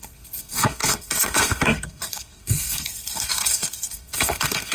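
Tarot cards being handled and a card drawn from the deck: irregular light clicks and rustles of card stock, starting about a second in.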